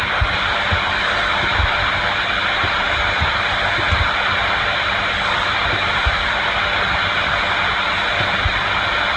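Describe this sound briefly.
Steady background hiss of a computer recording's noise floor.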